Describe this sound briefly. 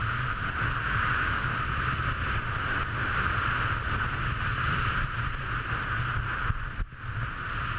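Wind rushing over an action camera and skis hissing over groomed snow during a fast downhill run.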